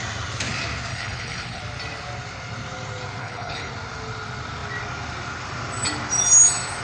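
School bus engine running steadily at idle, a low hum with faint slowly falling tones. A brief high-pitched squeal comes about six seconds in, and a short loud burst of noise right at the end.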